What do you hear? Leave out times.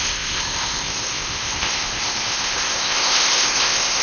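Granulated sugar poured into a large pan of hot, bubbling cherry plum purée.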